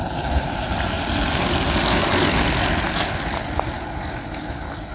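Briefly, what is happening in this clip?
Touring bicycle loaded with panniers passing close by.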